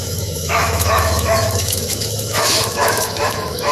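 Short animal calls in two groups, about a second in and again near three seconds, over a steady low hum.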